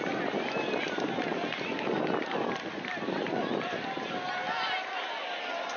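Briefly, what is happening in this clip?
Spectators along the track shouting and cheering on passing runners, many voices overlapping without clear words.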